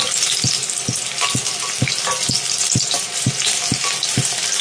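Eggplant pieces sizzling and crackling in hot mustard oil in a kadai while a metal ladle lifts them out, with many small, quick clicks throughout.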